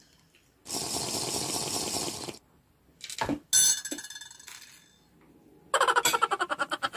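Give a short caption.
Cutlery clinking against plates.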